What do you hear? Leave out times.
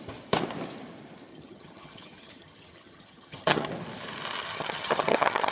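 Aerial firework shells bursting.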